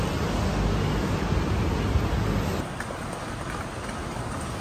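Steady traffic noise from a busy city street with cars and motor scooters passing, a low rumble under a hiss. About three seconds in it drops abruptly to a quieter street ambience.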